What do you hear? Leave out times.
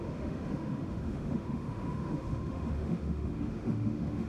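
Steady running noise of a moving passenger train, heard from aboard, with a faint whine that rises slowly in pitch.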